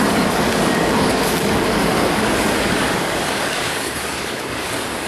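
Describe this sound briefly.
Freight train rolling past at close range.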